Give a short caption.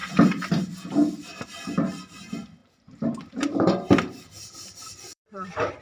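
Indistinct voices talking.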